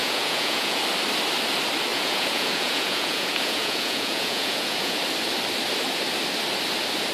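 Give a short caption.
Steady rushing hiss without rhythm or pitch.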